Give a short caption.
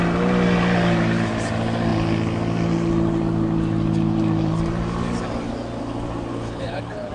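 A car engine running and revving.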